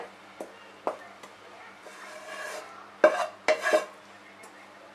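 A metal utensil scraping and knocking against a cooking pan as boiled, chopped banana blossom is scraped out into a plastic strainer. There are a few sharp clinks at first, then the loudest clattering a little after three seconds in.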